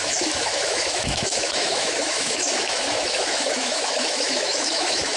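Shallow creek water running over rocks in a steady, gentle babble. A faint knock comes about a second in.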